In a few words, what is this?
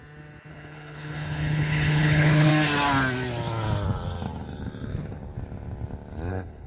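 ATV engine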